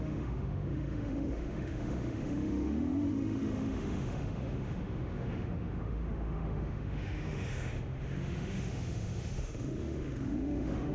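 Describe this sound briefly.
Enduro motorcycle engine running hard as it is ridden, its revs rising and falling in repeated surges over a steady low rumble.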